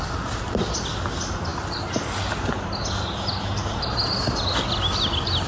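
Outdoor ambience: a steady low hum, small birds chirping in quick high notes through the second half, and a single sharp tap a little under half a second in.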